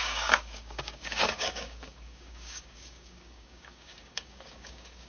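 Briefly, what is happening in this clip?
Gloved hands handling and scraping the small rusty metal parts of an old trench lighter in a vise, with rustling, scraping and small metal clicks.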